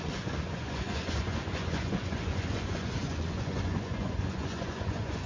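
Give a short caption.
Freight train wagons, open gondola cars and a tank car, rolling past close by.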